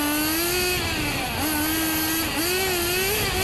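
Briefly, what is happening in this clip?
Nitro (glow) engine of a Bycmo RC rally car, heard from a camera mounted on the car, revving up and down through the corners with quick throttle blips.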